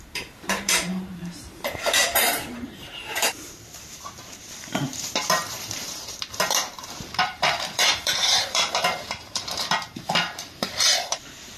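A metal spoon scraping and clinking against a large pan and plates as food is dished out and eaten, in irregular clatters.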